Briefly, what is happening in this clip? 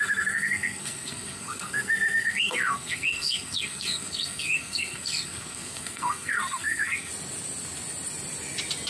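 Forest birds calling throughout: many short chirps, whistled sweeps and quick trills from several birds, over a steady high-pitched insect drone. A few sharp clicks cut in.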